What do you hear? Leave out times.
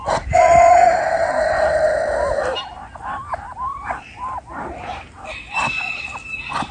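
Muscovy ducks giving short, soft chirping calls over and over.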